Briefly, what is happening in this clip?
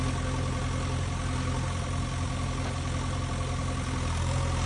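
Engine idling steadily. It is a looped recording.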